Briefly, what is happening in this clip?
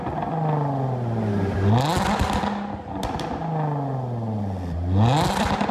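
Jaguar F-Pace's 3.0-litre supercharged V6 breathing through an Fi Exhaust valvetronic exhaust system, free-revved while standing.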